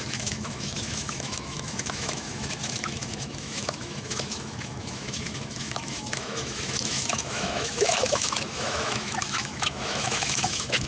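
Wet sand-cement block crumbled and squeezed by hand in a plastic tub of muddy water: gritty crackling and small wet splashes and squelches, busiest and loudest about seven and a half seconds in. The audio is sped up to double speed.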